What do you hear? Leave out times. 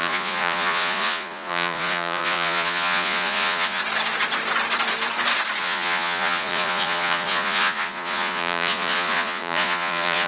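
Rally car engine heard from inside the cabin, running hard on a gravel stage, its pitch stepping up and down with gear changes and throttle. Gravel hisses and stones click against the underbody throughout.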